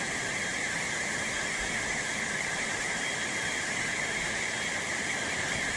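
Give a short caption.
Floodwater rushing steadily through a flooded ground floor: a constant hiss with no change in level.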